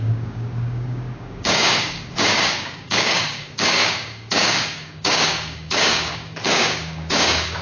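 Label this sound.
airsoft pistol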